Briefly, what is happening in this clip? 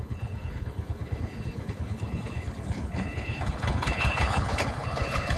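Single-cylinder diesel engine of a công nông (Vietnamese three-wheeled farm truck) running under load with a rapid, even chugging.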